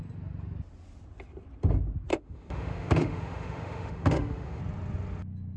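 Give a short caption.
A low steady hum.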